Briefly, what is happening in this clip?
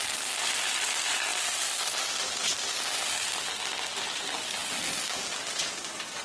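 Strip steaks and fat sizzling in a hot cast iron skillet as the steaks are lifted out. The sizzle dies down gradually, broken by a few sharp pops.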